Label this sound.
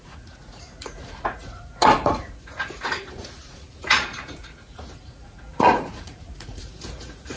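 knocks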